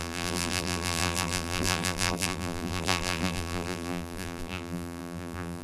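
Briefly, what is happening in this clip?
Kitchen clatter.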